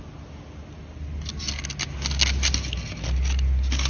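Crinkling and clicking of a sweet wrapper being handled: a quick run of sharp crackles in the middle, over a low handling rumble.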